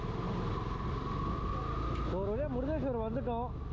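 Motorcycle running at low speed through traffic, its engine heard under a loud rush of wind noise on the rider's microphone.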